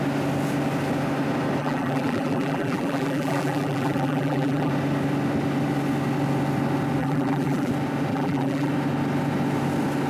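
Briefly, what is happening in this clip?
Fishing boat's engine running steadily while the boat is under way, with a constant hum and rushing noise.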